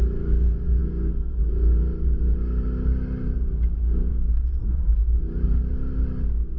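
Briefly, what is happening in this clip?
Toyota Land Cruiser 200's 4.6-litre V8 (1UR-FE) under load driving on sand, its note repeatedly rising as it revs and dropping back.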